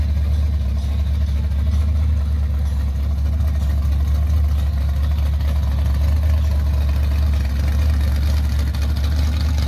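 Fourth-generation Chevrolet Camaro drag car's carbureted engine idling loud and steady at close range, its exhaust pulsing evenly, while the car rolls slowly past.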